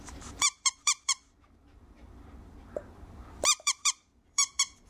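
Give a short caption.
Squeaky toy squeezed over and over: short, sharp, high squeaks, a dozen or so, coming singly and in quick runs of two to four.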